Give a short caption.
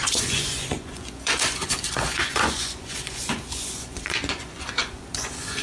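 Scored cardstock being folded and creased by hand along its score lines, with sharp crisp snaps at irregular intervals between soft paper rustling.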